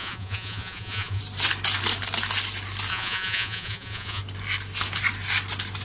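Butter paper lining a baking pan crinkling and rustling as hands press and coil a dough roll into it, in irregular crackles.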